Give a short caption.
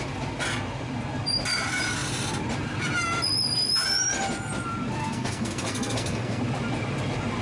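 Running noise of a Zentralbahn metre-gauge passenger train heard in the open gangway between two cars: a steady loud rumble, with frequent short high-pitched squeals and scattered clicks and clatter.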